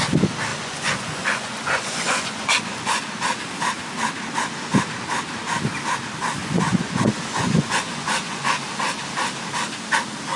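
An American Pit Bull Terrier panting hard with its tongue out, in a steady rhythm of about two to three breaths a second, hot and winded from play. A few low thumps come through at intervals.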